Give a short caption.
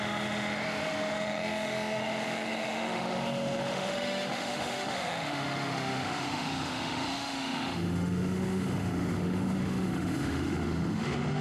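Engines of lifted mud trucks on giant tires running and revving, the pitch rising and falling in places.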